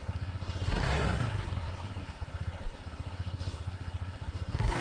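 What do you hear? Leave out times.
Honda ADV 160 scooter's 157cc liquid-cooled four-stroke single-cylinder engine idling while parked.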